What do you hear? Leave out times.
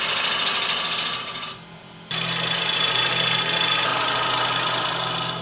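Wood lathe running with a turning tool cutting the spinning sycamore: a steady hiss of the cut over the motor's low hum.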